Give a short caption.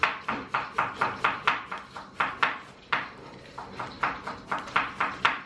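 Quick scraping strokes of a vegetable peeler on a potato.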